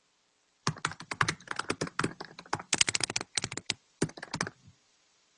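Typing on a computer keyboard: a quick run of key clicks starting about half a second in and lasting about four seconds, with a brief pause near the end.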